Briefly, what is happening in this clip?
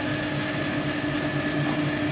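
Shoe finishing machine running: its motor and spinning wheels and brushes give a steady hum with a fixed tone.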